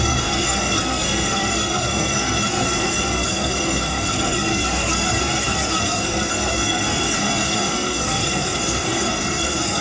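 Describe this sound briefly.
Lathe grooving tool cutting a grease groove into a large cast phosphor bronze bushing, dry, the cut ringing with a steady high-pitched squeal.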